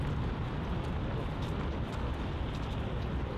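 Steady low rumble and hiss of a coach's engine idling, with a few faint light clicks.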